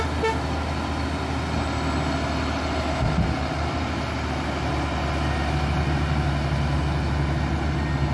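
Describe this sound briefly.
SHACMAN tipper truck's diesel engine running steadily as the truck drives over a dirt track, its pitch shifting a few times.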